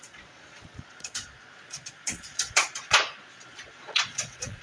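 Scattered, irregular light clicks and taps: handling noise as a multimeter and its probe leads are worked one-handed around the air handler's metal cabinet.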